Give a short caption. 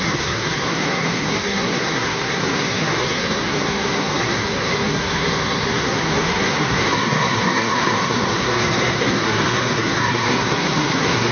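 Rice mill machinery running with a steady, loud mechanical drone as it mills sun-dried palay into rice.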